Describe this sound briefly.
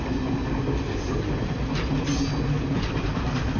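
Diesel passenger train passing close by.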